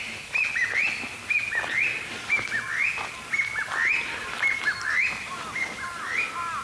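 Birds chirping: a steady run of short, hooked call notes, two or three a second.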